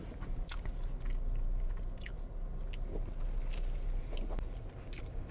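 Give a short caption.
A man biting into and chewing a McDonald's crispy chicken sandwich close to a clip-on microphone, with scattered short clicks and crunches, over a steady low hum.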